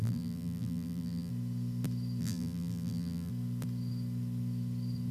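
Steady low electrical hum, with a faint high tone pulsing about once a second and soft clicks about every two seconds.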